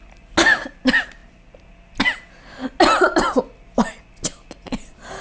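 A woman coughing and clearing her throat in a string of short coughs, bunched most closely about two and a half seconds in, with a breathy exhale near the end.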